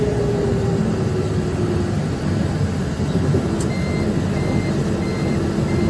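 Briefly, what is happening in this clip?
A minivan's engine running on the road, with steady road noise; the engine pitch rises and falls slowly as it speeds up and slows.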